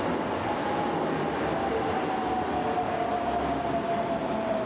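Osaka subway Yotsubashi Line electric train running alongside the platform: a steady loud rumble with a motor whine that falls slowly in pitch as the train slows.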